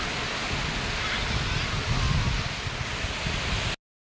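Sea waves breaking and washing up the sand, a steady rush of surf that swells about one and a half seconds in. It cuts off abruptly to silence about three and a half seconds in.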